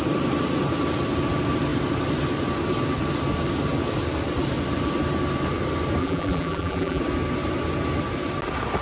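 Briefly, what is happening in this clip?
Twin 300 outboard motors running at cruising speed, mixed with the rush of the hull and wake through the water and wind on the microphone.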